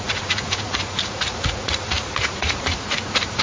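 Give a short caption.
A wooden stick tapping and packing loose dirt against the base of a log wall.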